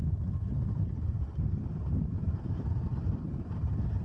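Loud, uneven low rumble of wind buffeting the microphone.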